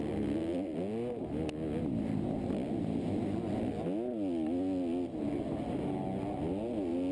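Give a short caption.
Motocross bike engine heard from a camera mounted on the bike, revving up and dropping off again and again as the rider throttles on and shuts off around the dirt track.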